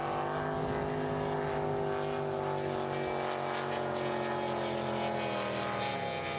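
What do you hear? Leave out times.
Two racing jet boats running flat out side by side, their engines a loud, steady blare.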